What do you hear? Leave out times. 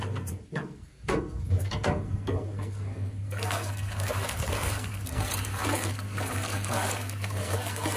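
1950s THOR washing machine/dishwasher combo starting a wash.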